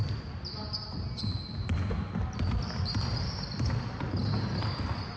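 Basketball game play: balls bouncing on the court in repeated thumps, with short high squeaks and a sharp bang about two seconds in.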